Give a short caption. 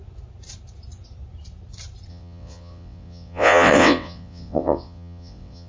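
Scattered light clicks and knocks, most likely chickens around a homemade bottle waterer.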